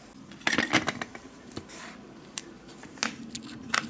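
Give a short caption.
Blue silicone mould being flexed and peeled off small black cast parts by hand: quiet, irregular crackling and tearing as the thin casting flash breaks away.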